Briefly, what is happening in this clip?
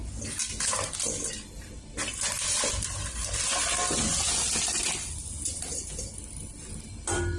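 Chopped onion, onion skins and garlic tipped from a metal bowl into a stainless stockpot of water.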